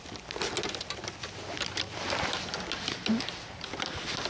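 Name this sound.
camera handling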